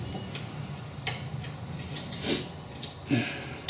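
A few light metallic clicks and taps as the nut and small washer are worked off the bolt of a Greenfield ride-on mower's cutter-belt tension pulley by hand, the loudest about two and a half seconds in and again a moment later.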